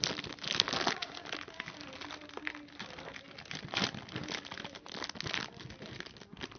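Thin plastic toy bag crinkling and crackling in the hands in irregular bursts as someone struggles to tear it open.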